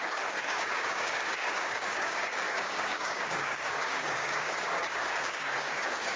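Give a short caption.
Theatre audience and cast applauding: dense, steady clapping at an even level.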